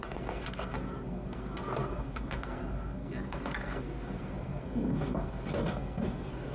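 Handling of boxed packaging and the cardboard shipping box: scattered light clicks, taps and rustles, with a few louder knocks near the end as the box is rummaged through.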